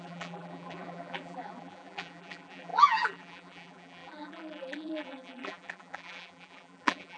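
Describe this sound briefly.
Skateboard on concrete: the wheels roll and the deck knocks and clacks repeatedly.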